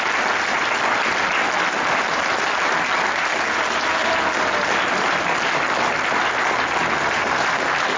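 Large stadium crowd applauding steadily.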